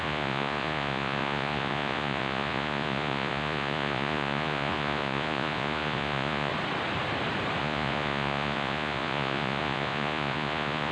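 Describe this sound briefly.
Steady, loud rush of a swollen, muddy river flowing fast.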